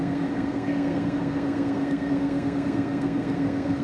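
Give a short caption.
Airbus A330-200 jet engine and airflow noise heard inside the cabin: a loud, steady roar during the climb.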